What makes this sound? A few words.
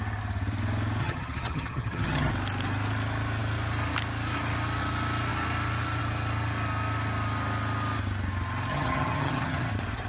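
ATV engine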